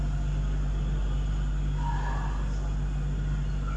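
A steady low hum over faint background noise, with a brief faint sound about two seconds in.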